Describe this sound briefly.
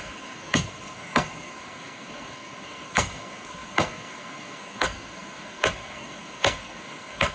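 Hatchet chopping a thin wooden pole: a few light taps.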